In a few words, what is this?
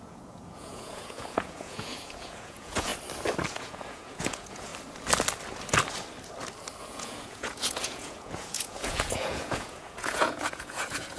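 footsteps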